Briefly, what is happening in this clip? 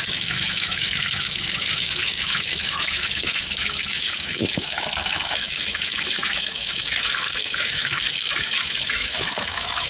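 Thin stream of running water splashing over potatoes as they are rubbed clean by hand, trickling and dripping onto a wicker basket and grass. Faint and steady, with a few light knocks.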